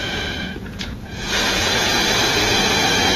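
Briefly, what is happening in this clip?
Air blown through a plastic drinking straw onto wet acrylic pouring paint, pushing the paint out into petals.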